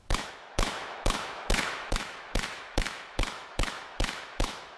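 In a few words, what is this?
pistol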